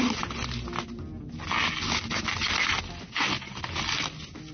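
Plastic wrap and bubble wrap being crinkled and torn off a packed lightsaber by hand, in several bursts of crackling rustle.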